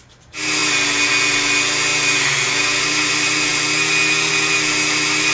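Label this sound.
rotary tool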